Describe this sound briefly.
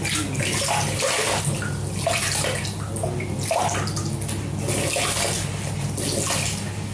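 Wet bath sponges being squeezed and handled over a sink of water, giving irregular wet squelches, splashes and drips.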